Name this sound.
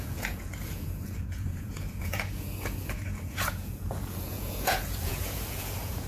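relay handling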